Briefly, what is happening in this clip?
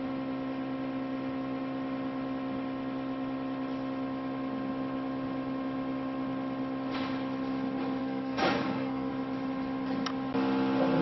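Steady electrical hum made of several even tones.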